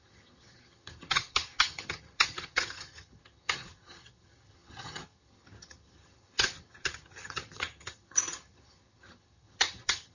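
Plastic snap clips of an Acer Aspire ES1-132 laptop's screen bezel clicking in quick clusters as the bezel is pried loose with a plastic opening pick.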